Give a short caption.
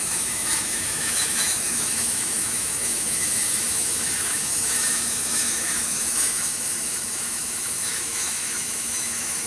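3 kW fiber laser cutter cutting thin carbon-steel sheet: a steady hiss from the cutting head as it traces the pattern.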